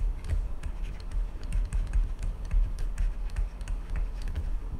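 Stylus tapping and scratching on a tablet screen during handwriting: a quick, irregular run of small clicks with soft low knocks.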